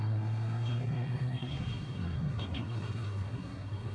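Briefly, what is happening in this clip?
Busy city street traffic: cars and motorcycles running past.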